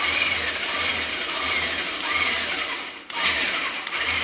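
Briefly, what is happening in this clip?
Cordless drill running under load to drive a homemade steel scissor lift upward, in four runs with brief stops between them; its motor whine wavers in pitch as the load changes.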